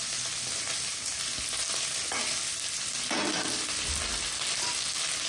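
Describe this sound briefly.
Shallots, curry leaves and green chillies sizzling in hot oil in a kadai as they sauté, stirred with a spatula that scrapes and knocks against the pan.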